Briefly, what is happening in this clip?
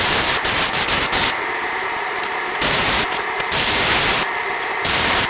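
Airbrush spraying paint, a hiss that comes and goes as the trigger is pressed and released.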